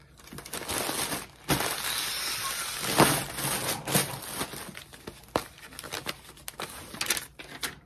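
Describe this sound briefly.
Plastic poly mailer bags crinkling and rustling as they are opened, filled and pressed flat.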